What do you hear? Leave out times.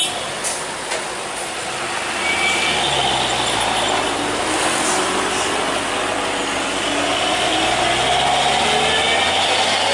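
Heavy diesel trucks and motorbikes climbing a steep hill road, the truck engines running under load with their pitch rising and falling as they pass.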